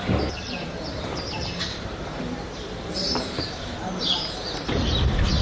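Small birds chirping repeatedly in short high calls over faint street background. Near the end a louder low rumbling noise comes in.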